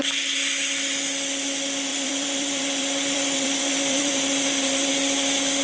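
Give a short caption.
TIG (GTAW) welding arc laying a tack weld on a stainless steel 2-inch SCH10 pipe joint.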